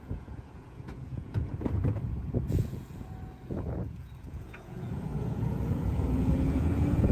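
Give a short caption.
McNeilus rear-loader garbage truck's diesel engine running and pulling away, with a steady whine over its rumble.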